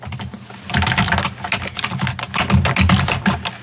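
Computer keyboard typing: a quick run of keystrokes that starts about a second in and continues almost to the end, as a name is typed in.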